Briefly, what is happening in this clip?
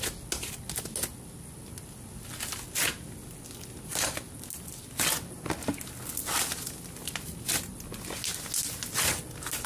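Slime being squished, pressed and folded by hand, giving irregular sharp clicks and crackles.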